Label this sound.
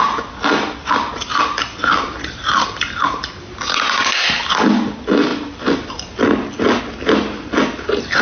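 chewing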